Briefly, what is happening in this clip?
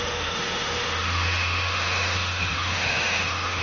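Electric motor of a detailing machine running steadily, with a constant low hum and a higher whine.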